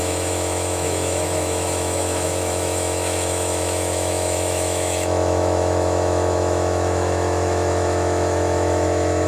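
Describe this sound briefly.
Car engine running steadily while it is fed engine-flush cleaner from a pressurised canister, a constant mechanical hum.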